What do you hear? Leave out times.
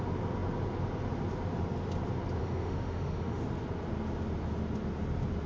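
A car driving steadily along a road, heard from inside: an even, low engine and tyre drone with no sharp changes.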